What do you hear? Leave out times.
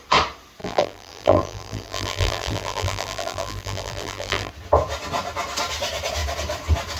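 Knocks, clicks and rubbing as equipment is handled and set up on a wooden shelf, including a bar clamp being fitted to the shelf edge.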